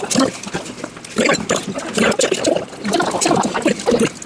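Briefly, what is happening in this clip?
Close-up chewing and wet mouth sounds of someone eating, with light clicks of wooden chopsticks against a takeout container.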